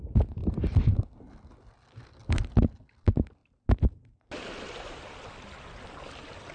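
A few sharp knocks and bumps on the microphone, with short dead gaps between them. About four and a half seconds in, the sound cuts abruptly to a steady wash of small waves lapping against shore rocks.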